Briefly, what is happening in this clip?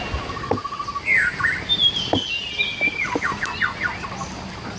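Small birds chirping and calling, many short calls overlapping, over a steady background hiss.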